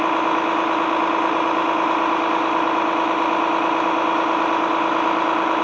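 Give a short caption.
Volvo FM high-reach fire truck's diesel engine running steadily to drive the aerial boom's hydraulics while the platform is raised. The pitch and level stay even throughout.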